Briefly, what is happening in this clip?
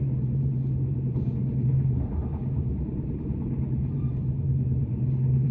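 Intercity train running along the track, heard from on board: a steady low drone and rumble, with a few faint clicks.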